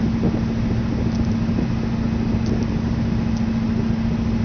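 Car driving at road speed, heard from inside the cabin: a steady engine and tyre rumble with a constant low hum.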